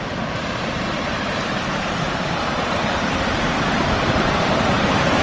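Road traffic: an approaching vehicle, its noise building steadily louder.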